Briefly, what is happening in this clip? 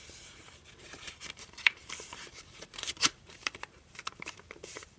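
Paper rustling and crackling as a square of origami paper is folded and creased by hand, in short, irregular crisp crinkles.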